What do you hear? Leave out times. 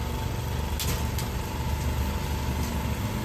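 An engine running steadily with a low, even hum, a few light clicks over it.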